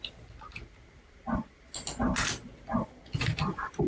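A couple of faint computer keyboard keystrokes, then a few short, quiet vocal sounds over the rest.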